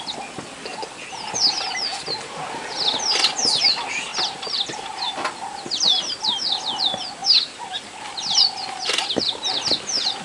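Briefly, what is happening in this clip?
Many small birds chirping continuously, a dense chatter of quick downward-sliding chirps, with a lower call repeating underneath and a few sharp clicks.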